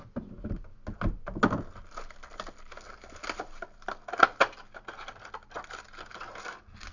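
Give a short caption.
Plastic wrapping crinkling and tearing as a sealed box of trading cards is opened by hand. Scattered small clicks run through it.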